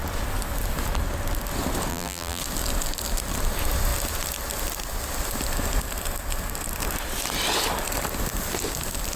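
Small campfire of wet twigs and birch bark burning, a steady crackle with many scattered small pops. The wood is still wet and the fire is smoking heavily as it catches.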